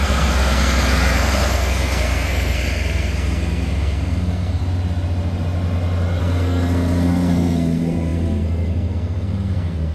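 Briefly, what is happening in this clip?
Military convoy vehicles' engines running as they drive past one after another.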